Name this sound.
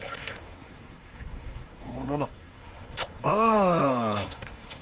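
spear strike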